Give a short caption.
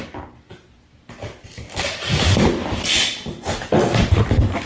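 A cardboard shipping box being handled, its flaps pulled open, with rustling and scraping.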